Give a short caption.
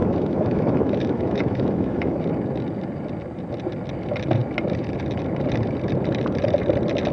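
Cyclocross bike being ridden over rough ground: a steady rumble of tyres and frame with scattered rattles and clicks.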